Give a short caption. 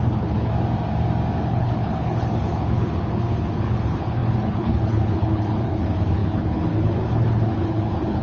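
Cummins L9 inline-six diesel engine and Allison transmission of a New Flyer Xcelsior XD40 transit bus, heard from inside the cabin while the bus drives.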